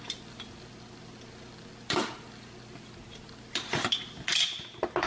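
Small cardboard product box being handled and opened: scattered taps, rustles and scrapes, one about two seconds in and a quick cluster over the last two seconds, one with a brief high squeak.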